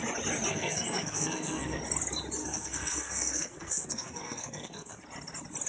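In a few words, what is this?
bus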